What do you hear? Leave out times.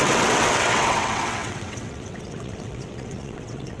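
High-pressure water jets of a touchless car wash spraying the car, heard from inside the car as a loud, steady hiss.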